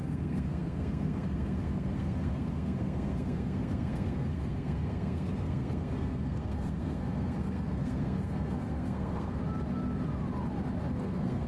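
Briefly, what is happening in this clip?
Airbus A350-900 cabin noise just after takeoff: the Rolls-Royce Trent XWB engines at climb power and the rush of air, heard from inside the passenger cabin as a steady, low, unchanging roar.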